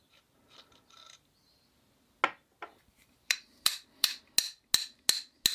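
Metal-on-metal tapping: a spanner striking the back of a Graco Cleanshot airless-sprayer shut-off valve held in locking pliers, to knock the needle out through the front. One knock comes about two and a half seconds in, then a quick run of even, ringing taps about three a second.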